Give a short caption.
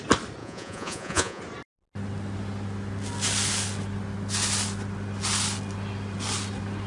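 Hands kneading and folding a thick fluffy slime, giving many sharp pops and clicks as air pockets burst.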